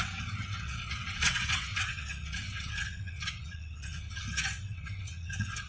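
New Holland 3600-2 tractor's diesel engine running steadily under load, pulling a rotavator through hard, dry soil, with scattered rattles and clinks from the rotavator and clods.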